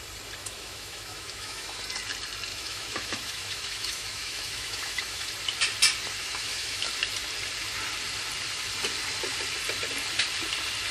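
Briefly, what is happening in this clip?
Chicken-filled rolls deep-frying in hot oil in a kadhai: a steady sizzle that grows louder as more rolls go into the oil, with a few sharp crackles.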